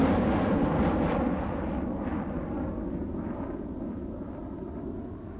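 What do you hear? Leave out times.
Hitachi tracked excavator running hard while it swings, dumps and digs, its engine and hydraulics a loud, even noise.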